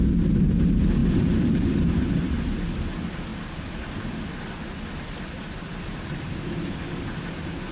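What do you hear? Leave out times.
Thunder rumbling over steady rain.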